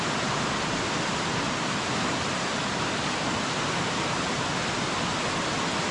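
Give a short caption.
Waterfall rushing in a steady, even roar of falling water.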